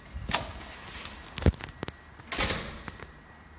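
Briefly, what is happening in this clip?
Footsteps in sandals on a hard tile floor, heard as a few irregular knocks and thumps.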